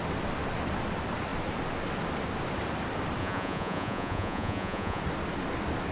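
Shallow rocky creek running, a steady even rush of flowing water.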